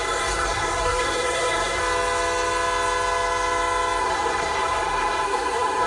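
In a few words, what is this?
locomotive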